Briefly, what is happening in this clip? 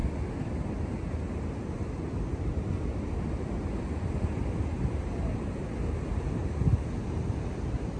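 Water from the dam outflow rushing and churning over the spillway, a steady, unbroken rush of noise.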